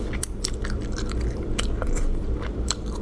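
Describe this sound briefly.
Close-up chewing and biting as spiced braised rabbit head is eaten, with many sharp clicks and crunches of meat and small bones being pulled apart and chewed. A steady low hum runs underneath.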